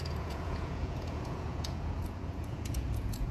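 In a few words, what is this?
screwdriver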